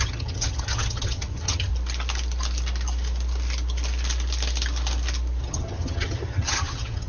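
Clear plastic wrapping on a rice cake crinkling as it is unwrapped by hand: a run of sharp crackles, loudest just after the start and again about six and a half seconds in, over a steady low hum.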